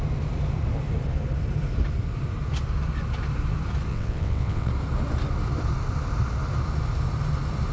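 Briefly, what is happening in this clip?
Steady low drone of airliner engines heard inside the passenger cabin.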